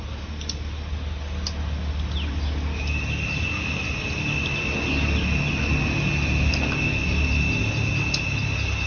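An insect's steady high trill, starting about two and a half seconds in and holding one pitch, over a low rumble with scattered clicks.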